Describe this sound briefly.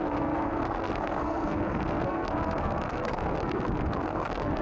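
Bicycle ridden over snow in deep cold: a steady hum that drops out briefly now and then, with frequent crackling clicks from the tyres and rumbling wind on the microphone.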